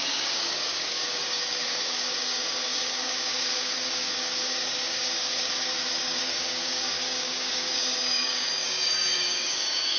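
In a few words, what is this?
table saw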